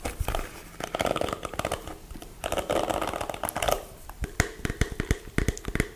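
Plastic hairbrush bristles brushed close to the microphone: two stretches of dense crackly scratching, then a scatter of separate taps and clicks.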